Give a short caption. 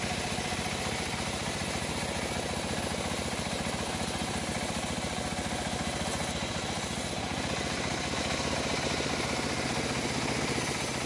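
Homemade band sawmill running steadily, its blade cutting lengthwise through a teak log.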